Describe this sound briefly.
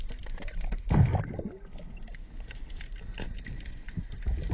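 Water gurgling and churning around an underwater camera as the diver moves, with irregular louder whooshing surges and a constant crackle of small clicks.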